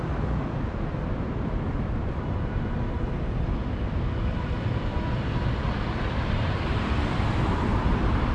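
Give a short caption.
Street traffic: cars going by on the road over a steady low rumble.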